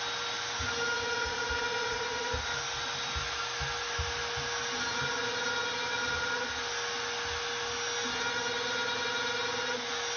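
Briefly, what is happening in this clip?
Trim router on a Shapeoko XL CNC machine running with a steady whine while it mills dowel holes in a pine board.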